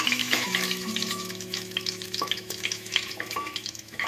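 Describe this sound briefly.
Whole cumin seeds, bay leaves and cloves sizzling in hot desi ghee in a steel pot, being lightly fried as the spice tempering for pulao.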